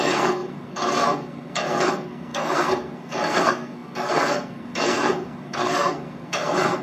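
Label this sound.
file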